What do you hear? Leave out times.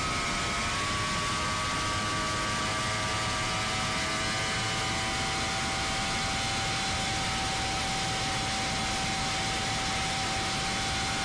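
Catamaran powerboat's engines running hard at speed over a steady rush of wind and water, while the boat accelerates past 100 mph.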